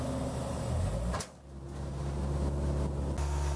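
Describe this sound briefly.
Heavy diesel machinery running steadily at a constant pitch.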